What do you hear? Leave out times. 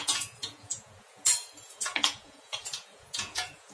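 Oil heating in an aluminium pot, crackling with irregular sharp pops.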